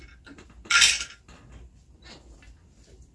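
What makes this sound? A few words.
loom shuttle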